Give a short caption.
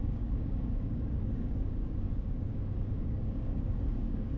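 Steady engine and road rumble of a vehicle driving at speed, heard from inside the cabin.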